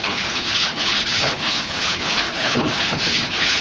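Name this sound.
concrete rubbing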